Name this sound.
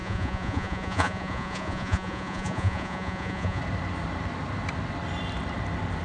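street noise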